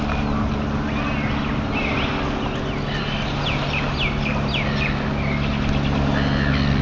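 A flock of gulls calling, a cluster of short cries between about one and a half and five and a half seconds in, over the steady hum of a boat's engine.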